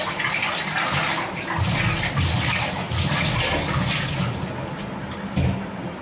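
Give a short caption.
Kitchen tap running into the sink while a dark pan is rinsed under it.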